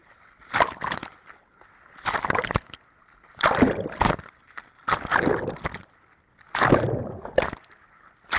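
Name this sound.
water splashing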